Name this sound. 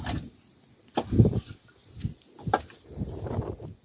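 firewood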